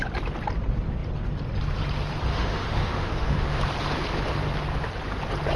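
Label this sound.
waves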